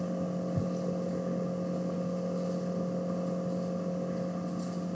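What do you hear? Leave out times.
Steady background hum of room and equipment noise.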